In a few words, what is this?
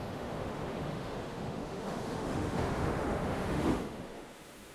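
rushing noise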